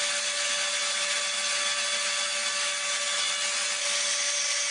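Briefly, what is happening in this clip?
Dremel rotary tool running with a steady high whine, its diamond burr grinding into stone.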